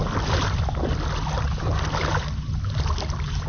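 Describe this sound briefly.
Wind buffeting the microphone.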